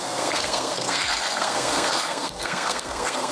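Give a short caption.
Boneless chicken pieces sizzling as they shallow-fry in a little cooking oil in a frying pan, stirred with a wooden spatula that scrapes and knocks against the pan now and then.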